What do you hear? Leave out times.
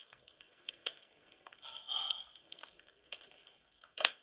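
Boiled grated carrot being pressed with a steel ladle in a perforated steel strainer, with drained water dripping into the basin below.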